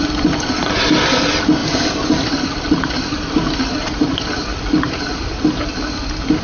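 Harley-Davidson crankshaft flywheel assembly turning on a truing stand: a steady high-pitched whine with a soft, regular knock about one and a half times a second.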